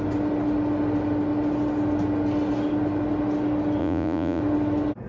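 A steady electrical hum and hiss from a kitchen appliance, with faint irregular taps of a utensil stirring pancake batter in a mixing bowl. The hum cuts off suddenly near the end.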